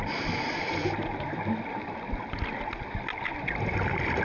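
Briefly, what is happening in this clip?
Scuba breathing heard underwater.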